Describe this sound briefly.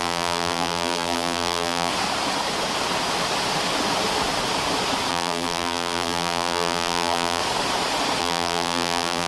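Waterfall cascading down rock into a boulder-filled stream: a steady, unbroken rush of falling and splashing water.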